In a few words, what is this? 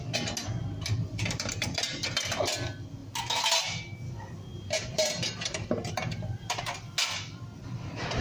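grill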